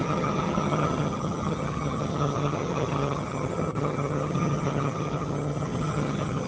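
Power equipment running steadily as it shaves down an asphalt speed bump, a continuous mechanical grinding noise with a faint steady whine through it.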